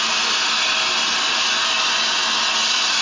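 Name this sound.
steam locomotive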